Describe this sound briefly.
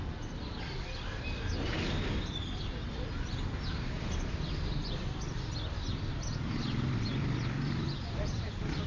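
Outdoor street ambience on a walk: a steady low rumble throughout.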